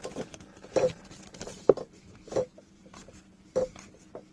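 Trading cards being thumbed through one at a time: a handful of short, soft flicks and slaps of card on card, about one a second.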